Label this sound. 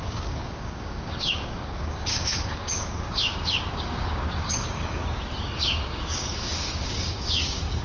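bird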